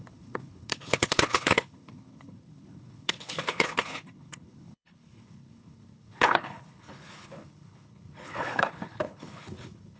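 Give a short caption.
Wooden blocks and boards knocking and scraping as they are handled on a workbench, in short clattering bursts.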